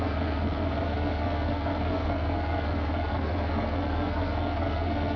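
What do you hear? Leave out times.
A 2015 Paccar PX-7 6.7-litre inline-six diesel engine idling steadily on a run stand. Its speed and level stay even throughout.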